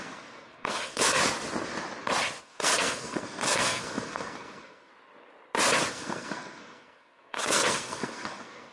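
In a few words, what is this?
firework cake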